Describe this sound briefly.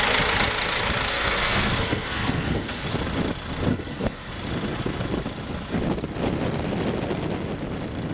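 John Deere 480B rough terrain forklift's engine running steadily as the machine drives across gravel.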